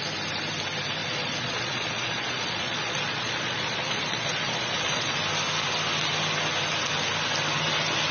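Hot oil sizzling and crackling steadily as handfuls of onion pakoda batter deep-fry in a pan. The sizzle grows a little louder near the start as more batter goes in.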